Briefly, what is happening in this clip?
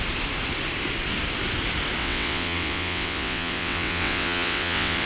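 Steady wash of wind and waves over open water, with a low rumble of wind on the microphone.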